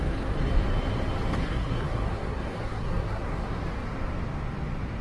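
Steady city street traffic noise: cars and buses running on the road alongside, with a faint thin high tone lasting about a second and a half early on.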